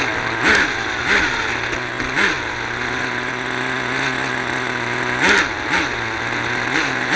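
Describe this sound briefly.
Small two-stroke nitro (glow-fuel) engine of an RC car running close to the onboard camera, buzzing steadily and revving in repeated brief surges as the car drives.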